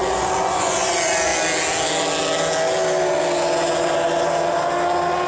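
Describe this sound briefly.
Race car engines running at speed around the circuit, loud and continuous.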